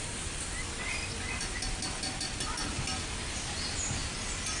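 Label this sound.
ambient noise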